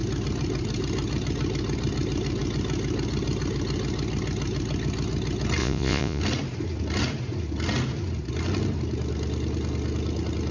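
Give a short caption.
Rebuilt Chevrolet 350 small-block V8 idling steadily with a new intake manifold and carburetor.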